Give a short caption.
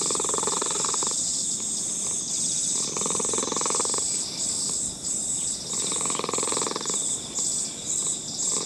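Old orange-and-white cat purring while being stroked.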